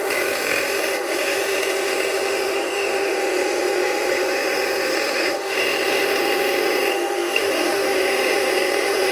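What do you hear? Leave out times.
Scroll saw running with a steady hum, its reciprocating blade cutting small circular parts from a thin sheet.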